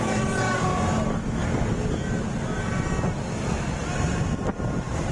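Wind buffeting the microphone of a moving motorbike, over the low running of many motorbike engines in a dense procession, with scattered short tooting tones from horns.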